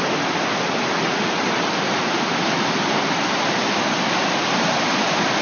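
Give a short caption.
Fast mountain stream rushing over boulders.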